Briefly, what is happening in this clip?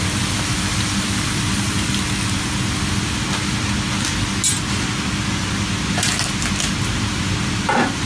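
Steady kitchen hum and rush, with hot oil sizzling as pappadoms deep-fry in a pan.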